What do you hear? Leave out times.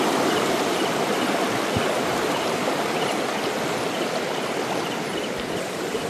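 Shallow, fast stream rushing steadily over rocks and around a line of sandbag stepping stones.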